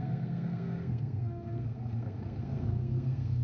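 An engine running steadily with a low drone.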